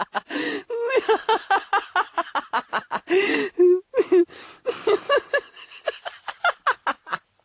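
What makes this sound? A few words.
laughter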